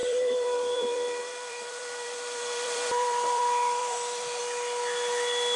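Vacuum cleaner running with a steady whistling whine over a rushing hiss as its hose nozzle sucks up mouse droppings. The sound swells and eases slightly as the nozzle moves.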